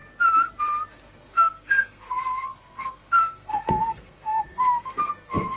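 A whistled tune of short notes hopping between a few pitches, with two dull thumps, one about four seconds in and one near the end.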